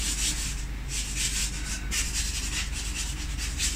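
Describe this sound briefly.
Charcoal stick scraping and rubbing across a canvas in repeated strokes.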